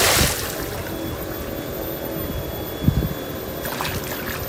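A hooked fish splashing at the water's surface beside a landing net, a loud burst of splashing lasting under a second at the start. Wind rumbles on the microphone throughout, with a low thump about two and a half seconds in.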